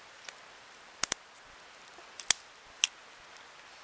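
Small campfire of sticks crackling: a handful of sharp, irregular pops and snaps, two of them in quick succession a little over a second in, over a faint steady hiss.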